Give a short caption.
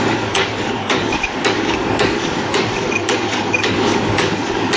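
Flat face-mask making machine running at slow speed.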